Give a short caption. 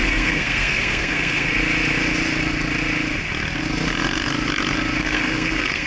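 Dirt bike engine running along a trail, heard from the rider's helmet.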